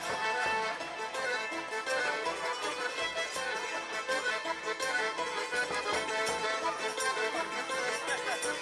aleja Jerzego Fedorowicza, Białystok, Poland - Potańcówka nad Białą pt 1
27 August 2018, 17:41